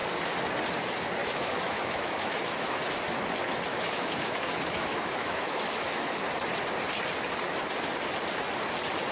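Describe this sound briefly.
Steady rain: an even hiss with a scattered patter of drops.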